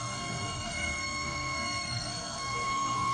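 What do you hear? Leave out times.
Truck warning buzzer sounding one steady, unbroken high tone, with an engine idling underneath.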